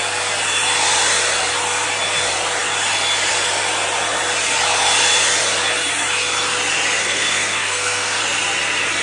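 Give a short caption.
Toni & Guy hot air volumiser brush running steadily: a continuous rush of blown air with a faint steady whine, drawn through long hair as it dries.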